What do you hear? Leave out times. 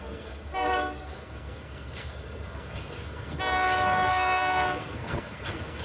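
Locomotive air horn sounding a chord in several blasts.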